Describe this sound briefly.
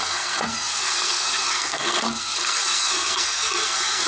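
Water running continuously through a toilet's tank fill valve, hissing and splashing from the refill tube into the overflow tube: the toilet keeps running, the sign of a fill valve that won't shut off and needs replacing.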